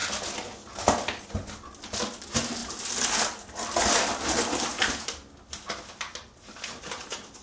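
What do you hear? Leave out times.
Packaging being unwrapped by hand.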